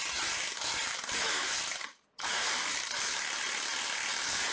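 National EZ6812 cordless hammer drill running in hammer mode, loud and steady. It stops briefly about one and a half seconds in as the trigger is let go, then starts again.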